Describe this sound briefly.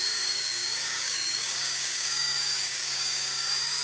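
Handheld electric angle grinder cutting through 3 mm steel plate with a cutting disc, a steady high motor whine with grinding noise.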